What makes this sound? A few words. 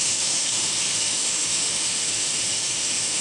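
frying fish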